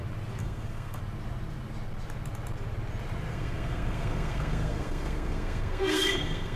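Steady low rumble of background road traffic, with a short horn toot about six seconds in and a sharp click near the end.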